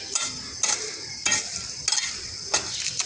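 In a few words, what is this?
hoe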